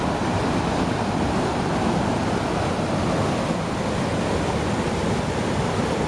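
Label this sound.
stream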